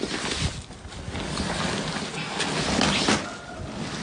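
Rustling and scraping of a folded inflatable kayak's fabric hull being pulled out of its nylon carry bag, with a sharp knock about three seconds in and a smaller one just after.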